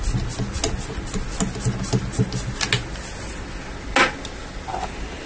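Hands handling the tool rest of a small bead-turning lathe, making faint clicks and taps, with one sharp click about four seconds in. The lathe motor is not running.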